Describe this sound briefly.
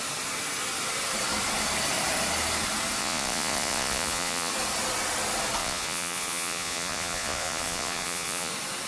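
A 2007 Hoover WindTunnel Twin Chamber bagless upright vacuum with a Maytag motor running steadily with a constant hum. Its rushing sound swells and eases as it is pushed back and forth over a rug.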